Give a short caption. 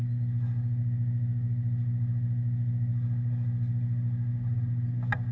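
Steady low mechanical hum, like a running motor or fan.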